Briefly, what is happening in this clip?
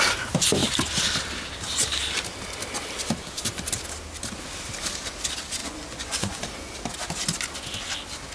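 Norrbottenspets puppy and a cat scuffling on wooden deck boards.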